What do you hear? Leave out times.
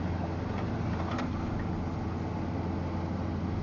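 Hitachi 470 excavator's diesel engine running steadily under load.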